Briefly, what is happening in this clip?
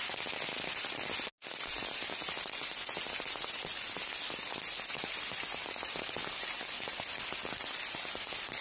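Steady rain pattering onto the surface of a flooded river, a dense hiss of many small drop impacts.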